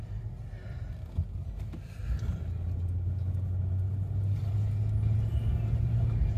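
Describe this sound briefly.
Low rumble of a car driving, heard from inside the cabin.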